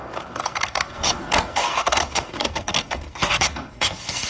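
Sheet of origami paper rustling and crackling as it is handled, an irregular run of crisp clicks, loudest about one and a half seconds in.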